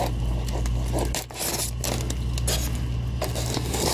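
A box cutter slitting the tape on a white statue packing box, with scraping and tearing and a few sharp clicks, then hands working the lid loose.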